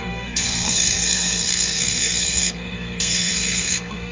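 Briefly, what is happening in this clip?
Electric pet nail grinder running with a steady hum.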